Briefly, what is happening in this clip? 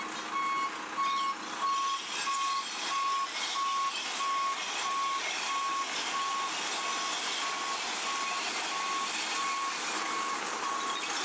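Warning beeper on a Richards split-body side-loader garbage truck beeping steadily and evenly while its raised body tips out recyclables. Under it, bottles and containers clatter and rattle as they spill out.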